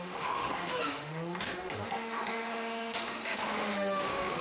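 Electric centrifugal juicer with a 450-watt copper motor running steadily while banana stem pieces are pushed down the chute and shredded. Its hum dips about a second in and picks up again under the load, with several sharp knocks as the pieces hit the spinning blade.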